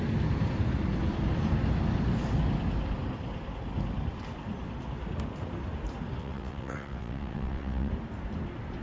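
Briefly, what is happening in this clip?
Steady city road traffic.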